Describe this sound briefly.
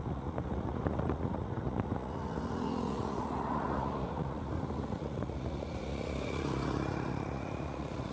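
Motorcycle in motion: steady engine, wind and road noise.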